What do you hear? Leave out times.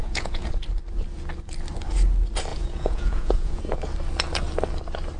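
Close-up eating of soft, cream-layered mille crepe cake: irregular wet mouth clicks and smacks as forkfuls are bitten and chewed.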